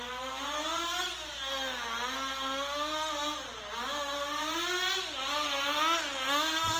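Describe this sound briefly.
Small nitro RC engine of a 1/16 Sportwerks Chaos buggy running hard on the track. It revs up and backs off over and over.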